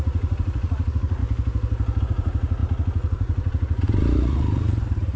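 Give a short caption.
Dirt bike engine idling with a steady, even pulse.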